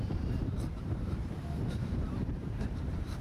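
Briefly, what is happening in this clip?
Wind buffeting the camera's microphone: a loud, low rushing noise that rises and falls in gusts throughout.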